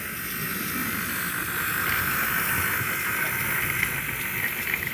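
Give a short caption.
A Bachmann OO-gauge Class 08 diesel shunter model running along sectional track: a steady whirr and rumble of the small locomotive on the rails. The sound changes abruptly a few times where shots are cut together.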